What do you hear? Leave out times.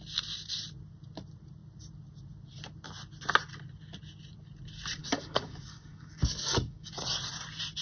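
Paper scraps torn by hand and handled, tearing and rustling in several short spells, with a few light knocks on the cutting mat.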